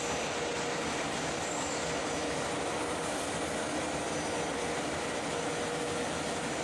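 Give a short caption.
81-71 series metro train standing at an underground platform with its doors open, giving a steady, loud running noise with a held humming tone.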